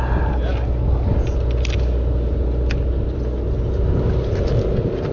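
Steady low drone of a sportfishing boat's engine machinery, with a few light clicks.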